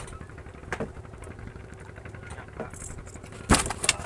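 A steady low engine hum on a fishing boat, with a few scattered clicks and knocks from handling. The sharpest knock comes near the end.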